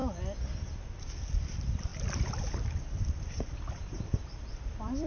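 Wind buffeting the microphone in a steady low rumble, over the flowing water of a small creek. A short murmur of a voice comes about half a second in, and another near the end.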